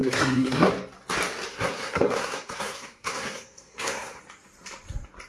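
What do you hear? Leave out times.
Plastic courier mailer bag crinkling and rustling as it is handled and cut open with scissors, an irregular run of crackles and snips.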